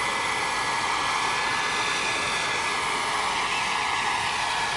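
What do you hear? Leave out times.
Turbine-powered radio-controlled scale model Bell 412 helicopter flying: a steady high turbine whine over the rotor's rushing noise.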